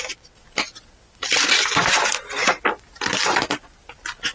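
Pages of a paperback picture book being turned and handled close to the microphone: a sharp tap about a second in, then two stretches of rustling, crackling paper, and a few fainter rustles near the end.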